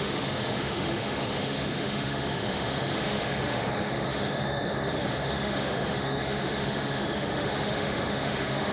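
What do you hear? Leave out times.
Helicopter in flight: a loud, steady turbine-and-rotor drone with a low hum that holds unchanged throughout.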